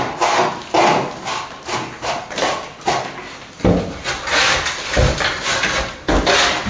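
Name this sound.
wall scraper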